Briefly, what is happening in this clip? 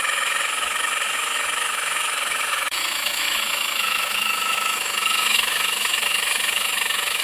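Pedal-driven vacuum blower running with a steady high whine, its impeller scraping against the housing. The bearings are off-centre, so the blower wheel rubs the casing and the pedaller meets heavy resistance. The sound shifts abruptly a few times.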